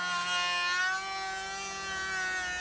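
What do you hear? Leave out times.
Electric hand planer whining steadily as it shaves across a wide wooden board, with a hiss of cutting under the motor's tone.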